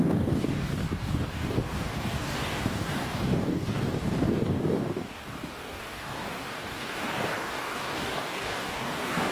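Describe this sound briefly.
Wind buffeting the microphone in several long gusts of low rumble, over the wash of small waves in shallow surf.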